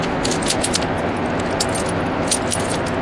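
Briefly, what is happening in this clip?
Steel tractor tire chains clinking and jingling as they are handled and pulled across a concrete floor, with scattered sharper clinks of links, over a steady background hum.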